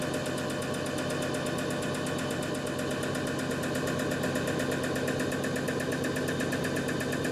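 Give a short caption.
Common rail injector test bench running: its drive motor turning the CP1 high-pressure pump while injector 0445116022 is fired, a steady mechanical hum with a fixed pitch.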